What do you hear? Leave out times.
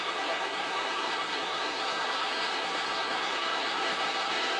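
Diesel locomotive air horn sounding a multi-note chord in the grade-crossing signal, long, long, short, long, over the rumble of the approaching train growing steadily louder.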